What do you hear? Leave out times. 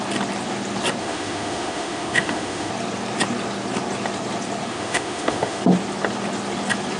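Scissors trimming deer-hair dubbing on a fly in a vise: scattered soft snips and clicks at irregular intervals, a couple standing out louder, over a low steady hum.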